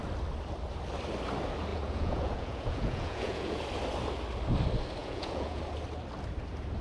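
Wind buffeting the microphone with a steady low rumble, over the wash of surf against a jetty.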